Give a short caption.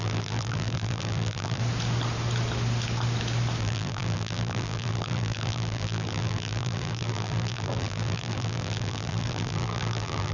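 A greyhound licking frozen dog ice cream out of a paper cup.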